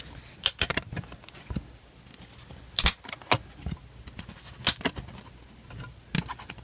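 Sharp plastic clicks and snaps as discs are popped off the clear plastic hubs of a digipack's disc trays and handled. There are several separate clicks, two close together about half a second in and others about three and four and a half seconds in, with fainter ones near the end.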